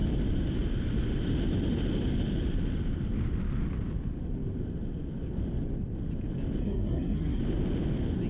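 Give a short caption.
Wind from a paraglider's flight buffeting the action camera's microphone: a steady, low rumble of rushing air.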